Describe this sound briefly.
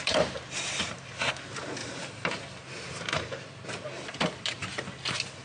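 Hand work on parts in a diesel truck's engine bay around the alternator: a series of light knocks, clicks and rattles of metal and plastic parts being handled.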